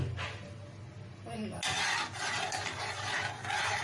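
A short knock at the start, then a spoon stirring and scraping inside an aluminium pot of hot whey, with small clicks of the spoon against the pot from about two seconds in.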